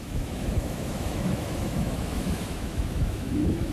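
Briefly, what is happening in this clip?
Shorebreak waves breaking and washing up the sand, with wind buffeting the microphone in a heavy low rumble.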